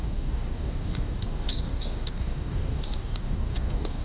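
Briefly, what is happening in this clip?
Wood pigeon pecking seed from a plastic feeder tray: irregular sharp taps and clicks of its beak, over a steady low rumble.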